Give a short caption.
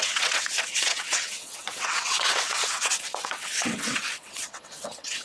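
Paper pages of a handmade junk journal rustling and crinkling as they are turned and handled.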